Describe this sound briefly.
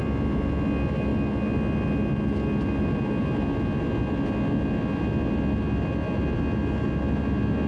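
Jet engines of an Airbus A320-214 (CFM56) heard inside the cabin.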